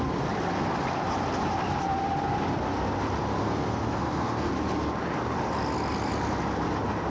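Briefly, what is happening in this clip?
Go-kart engine running under race load, its pitch rising and falling as it speeds up and slows down around the track.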